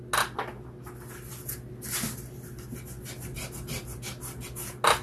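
Pencil drawing on paper: a run of short, faint scratching strokes as lines are sketched.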